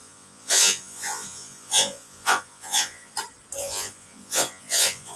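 A spatula scraping and knocking against a metal kadai as oil-coated pickle fruit and spices are stirred. It comes as short, irregular strokes, about one or two a second, with the loudest about half a second in.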